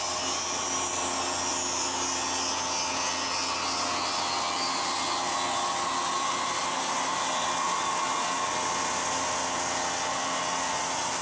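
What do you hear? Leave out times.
FPEC vacuum paddle blender's electric motors switching on all at once and running steadily: a loud, even machine whir with several steady hum tones.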